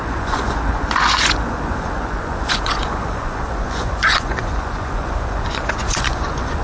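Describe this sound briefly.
Scattered, irregular crunches and clicks over a faint low background.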